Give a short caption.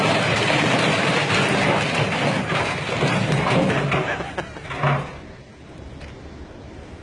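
Wrecked front-loading washing machine clattering and rattling continuously, its torn-loose drum and broken parts still going against the concrete after a spin cycle with a large stone inside burst the cabinet apart.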